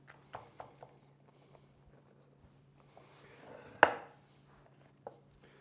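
Hands pressing fresh lasagna pasta sheets down into a ceramic baking dish: faint soft taps and rubbing, with one sharper knock about three and a half seconds in.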